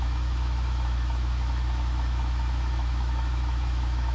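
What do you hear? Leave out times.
Porsche 911 (993)'s air-cooled 3.6-litre flat-six idling steadily after a cold start.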